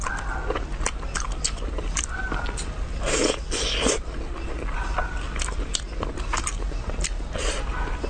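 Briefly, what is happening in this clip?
Close-miked mouth sounds of eating saucy braised pork: biting and chewing with many sharp, irregular clicks and smacks, over a low steady hum.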